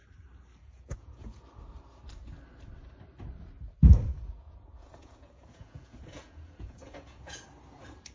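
Scattered light clicks and knocks of handling and bumping, with one louder dull thump about halfway through.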